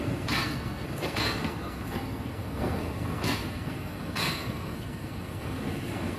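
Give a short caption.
A rake of passenger coaches rolling slowly along the platform with a low steady rumble.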